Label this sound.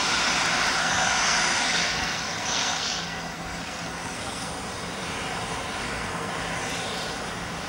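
jet engine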